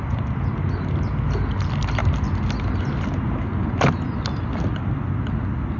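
Stainless-steel cell punch being twisted down through beeswax comb and its midrib: faint scattered crackles and ticks, with one sharper click about three and a half seconds in, over a steady low rumble.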